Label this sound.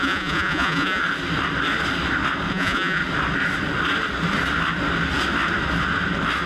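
dirt bike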